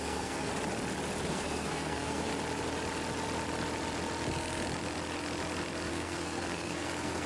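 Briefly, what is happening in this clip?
Rental kart engine heard from on board while racing.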